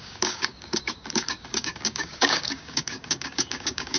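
Rapid, uneven light clicks and ticks, with one short spray hiss about two and a half seconds in as the trigger sprayer spritzes onto a microfibre towel.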